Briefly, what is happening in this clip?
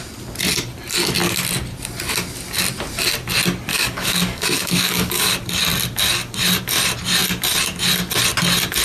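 Steel chisel bevel being ground on a coarse 100-grit sharpening stone in an MPower FastTrack Mk2 jig.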